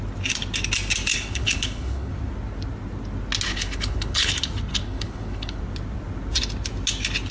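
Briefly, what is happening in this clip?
Clicks, taps and rattles of a compact tabletop tripod being handled: its quick-release plate and ball head fitted and its leg sections adjusted, in short clusters.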